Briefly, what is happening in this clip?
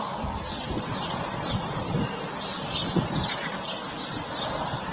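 Horses grazing, with irregular short tearing crunches as they crop grass, over steady background birdsong of many short high chirps.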